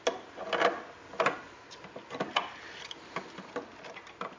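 Irregular clicks and knocks of a bolt and metal mounting bracket being fitted and handled on a FIAC WallAir wall-mount compressor housing, about eight sharp taps in all.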